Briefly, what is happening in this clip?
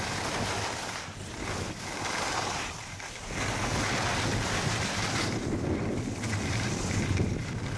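Wind rushing over the microphone of a moving skier, swelling and dipping in gusts, mixed with the hiss and scrape of skis running over the snow.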